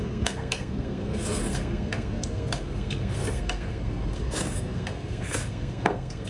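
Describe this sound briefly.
Chopsticks scraping and clicking on a plate as the last Buldak ramen noodles are picked up and eaten, in many short irregular strokes.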